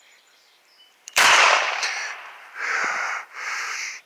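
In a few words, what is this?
revolver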